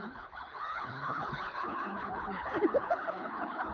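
Several people snickering and laughing at once, their laughs overlapping.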